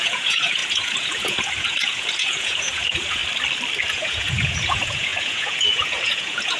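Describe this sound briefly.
Shallow stream trickling over flat rock, with scattered light clicks and scrapes throughout.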